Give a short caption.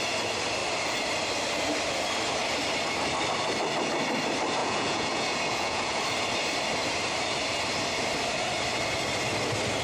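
Freight train passing close by.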